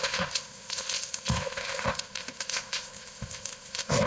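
BIC 960 record changer cycling: irregular clicks and crackles as the record drops to the platter and the mechanism works, ending in a louder clunk about four seconds in.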